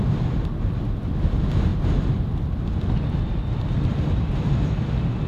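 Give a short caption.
Steady low rumble of wind buffeting a fur-covered handlebar microphone, mixed with bike tyres rolling on tarmac while riding. The noise swells and eases with gusts.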